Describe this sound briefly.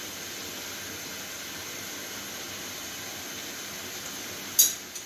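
Twisted potato samosas deep-frying in a pan of hot oil, a steady sizzle.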